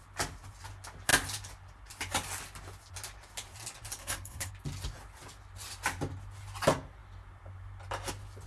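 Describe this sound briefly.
Rustling and crinkling as a Panini Obsidian football card pack's wrapper is opened and the cards are pulled out and handled.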